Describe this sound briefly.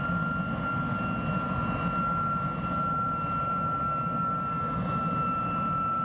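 Klimov VK-1 centrifugal-flow turbojet running on a test stand: a loud, steady jet rush with a strong high whine.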